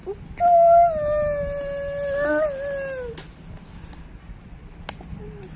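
A dog howling: one long, high whine of about three seconds that holds its pitch, wavers briefly, then slides down at the end.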